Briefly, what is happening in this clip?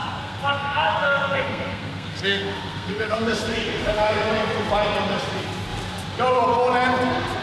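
Speech: a man talking, with the echo of a large hall.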